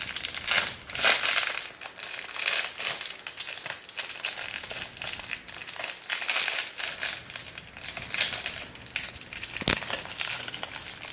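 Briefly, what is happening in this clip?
Small plastic wrapper of an LOL Surprise toy crinkling and rustling in a child's hands as she picks and pulls at it, trying to get it open, with one sharp click late on.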